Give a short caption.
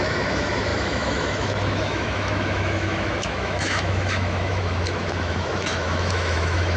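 Diesel truck engines running as trucks approach on a winding road.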